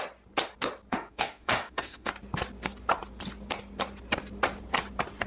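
Paper brochures and folded maps dropped one after another onto a pile on a tile floor, each landing with a sharp slap, about three or four a second.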